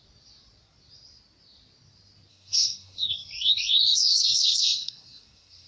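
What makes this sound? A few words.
seedeater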